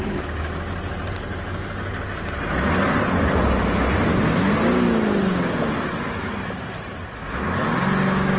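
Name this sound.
SUV engine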